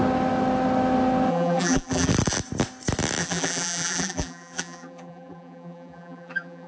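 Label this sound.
welder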